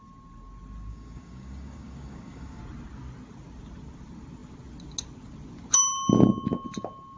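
A desk service bell's ring fades away. About five and a half seconds in, the bell is struck again and rings on, with a few dull thumps and clicks just after the strike.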